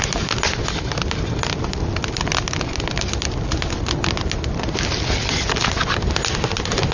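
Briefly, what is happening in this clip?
Wood campfire crackling: irregular sharp pops and snaps, with a few louder ones spread through.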